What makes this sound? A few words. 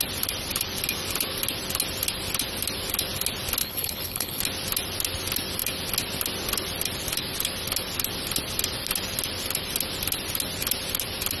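clock movement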